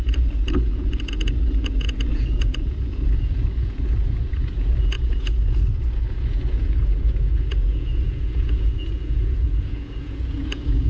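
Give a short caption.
Wind buffeting and handling rumble on a moving camera's microphone, a loud, unsteady low rumble, with scattered sharp knocks like footsteps on boardwalk planks and a faint, repeating high chirping.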